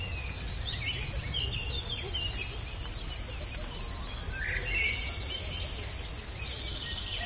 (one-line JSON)
{"title": "Maribor, Vinarje - after the rain", "date": "2012-05-30 18:50:00", "description": "small valley, after the rain, crickets, birds, distant thunder, voices of nearby houses, a car.\n(SD702, AT BP4025)", "latitude": "46.58", "longitude": "15.63", "altitude": "292", "timezone": "Europe/Ljubljana"}